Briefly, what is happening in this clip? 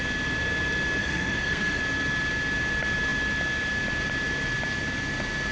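Helicopter turbine engine and main rotor running steadily with the aircraft on the ground, heard from inside the cabin.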